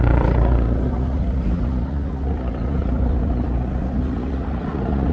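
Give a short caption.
Road traffic: engines of passing vehicles running with a steady low rumble, swelling louder as vehicles draw close.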